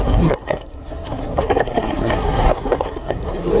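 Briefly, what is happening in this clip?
Riding noise of a chain-drive electric scooter on concrete: wind buffeting the microphone and tyre rumble, with frequent rattles and clicks over bumps.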